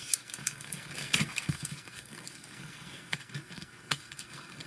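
Fingers handling and opening a small cardboard box: irregular light clicks and taps of card and fingernails.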